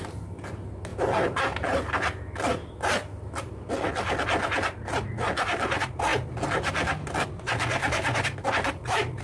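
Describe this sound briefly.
Flour being rubbed through a stainless steel mesh sieve with a spatula.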